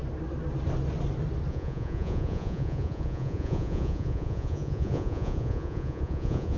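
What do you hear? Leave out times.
Kambara Railway Moha 31 electric railcar running, heard from inside the car: a steady rumble and hum, with occasional clicks of the wheels over rail joints.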